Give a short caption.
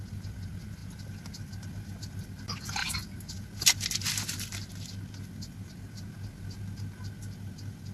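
Plastic piping bag crinkling as cream is squeezed out of it, in three spells of crackling, over a faint steady low hum.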